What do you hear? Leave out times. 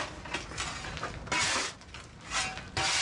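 A square-bladed shovel scraping across a concrete floor and scooping dirt, gravel and broken concrete.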